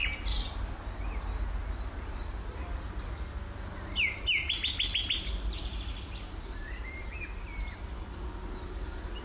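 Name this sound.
songbird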